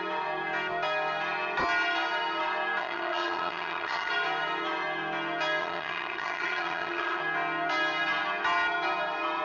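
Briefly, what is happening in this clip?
Three bronze church bells, tuned E-flat, F and G (one cast by De Poli in 2008, two by Francesco Broili), swinging in full peal with their strokes overlapping without a break.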